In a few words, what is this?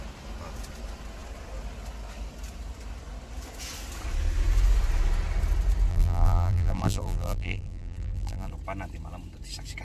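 car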